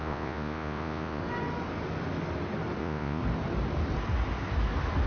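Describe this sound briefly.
Steady hiss of distant city traffic.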